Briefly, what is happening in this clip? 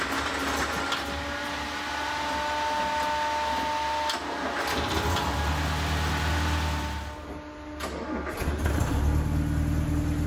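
Land Rover Series III being cold-started.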